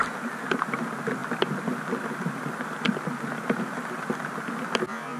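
Steady rain falling on a lake surface: an even hiss with many irregular sharp ticks from drops striking close by.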